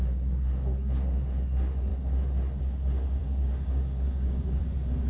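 Steady low rumble inside a moving cable car gondola as it travels along the cable.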